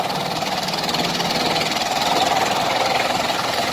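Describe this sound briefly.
Vantec 750 R8 forest drum chipper running under load, its engine and cutting drum chipping logs and blowing wood chips out the discharge chute.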